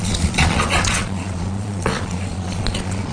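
Chef's knife slicing raw ribeye steak on a wooden cutting board: a few soft cutting strokes and one sharp tap of the blade on the board about two and a half seconds in, over a faint steady low hum.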